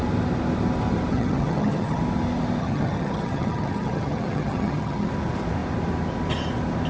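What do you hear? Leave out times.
Steady airliner cabin noise inside an Airbus A380-800 in flight: a low engine drone and airflow rush with a faint steady whine, and a few faint clicks.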